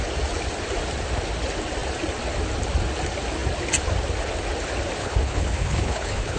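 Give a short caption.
Stream water flowing steadily.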